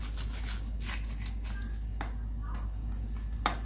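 Knife sawing through the crisp, butter-toasted bread of a potato sandwich: a quick run of crunchy crackles in the first second or so, then a few separate crackles and clicks, the sharpest near the end. The crunch is the sign of a crust roasted crisp and golden brown.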